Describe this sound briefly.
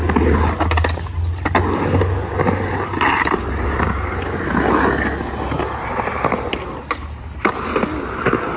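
Skateboard wheels rolling over a concrete skatepark bowl and transitions.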